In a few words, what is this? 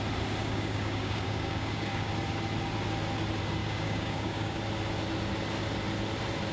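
farm machinery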